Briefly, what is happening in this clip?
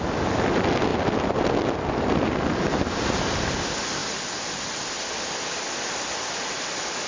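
Turbine engine of a large RC sportjet model in flight.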